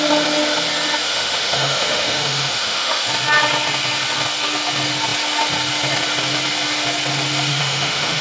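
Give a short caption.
CNC router spindle with a cutter bit carving a wooden door panel.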